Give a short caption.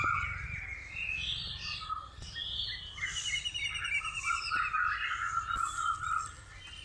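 Many birds chirping and calling at once in a dawn chorus of overlapping short chirps and trills.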